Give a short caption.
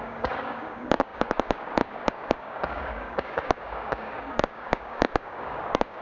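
Aerial fireworks going off: a rapid, irregular run of sharp cracks and bangs, bunched in quick clusters, over a continuous hissing, crackling background.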